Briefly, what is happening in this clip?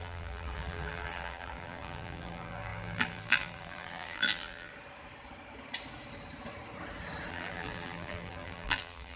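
Iron tyre levers clinking and scraping against a steel wheel rim as a tyre bead is pried over it by hand: scattered sharp metallic clinks.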